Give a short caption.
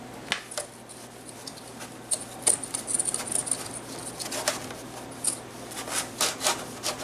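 A cloth wiping the glass of a picture frame clean with rubbing alcohol: irregular short rubbing strokes and squeaks, with the odd knock as the frame is handled on the countertop.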